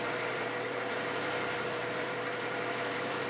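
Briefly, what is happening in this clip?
Clausing metal lathe running under power while single-point cutting an Acme thread in a plastic bar, with a steady motor and gear hum.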